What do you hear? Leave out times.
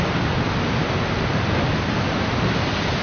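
Sea waves washing and breaking against shoreline rocks, a steady rushing with wind buffeting the microphone.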